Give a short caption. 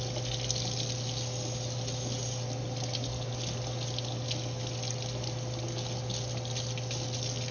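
Kitchen faucet running steadily, its stream splashing over a squirrel monkey and into the sink, with a steady low hum underneath.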